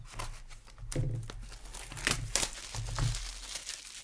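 Plastic shrink wrap on a sealed box of hockey cards being slit with a hobby knife and torn off, crinkling and ripping in a few short strokes.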